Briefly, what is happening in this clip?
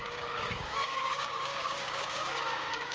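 Electric ECO Expert-class RC racing boats running flat out: a steady high whine from their motors and propellers that slides up and down in pitch as the boats turn and pass, over the hiss of spray.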